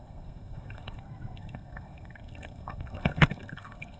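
Lake water lapping and dripping beside a small fishing boat, with light splashes and ticks throughout. A sharp double knock comes about three seconds in.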